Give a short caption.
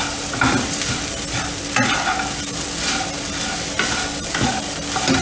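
Wooden spatula stirring soaked sago pearls, potato and crushed peanuts in a frying pan, with repeated short scraping strokes against the pan over a steady sizzle.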